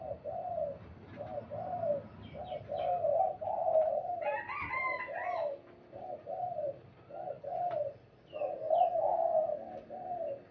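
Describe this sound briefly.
Several spotted doves cooing. Their short, repeated coos overlap in a near-continuous chorus with only brief gaps.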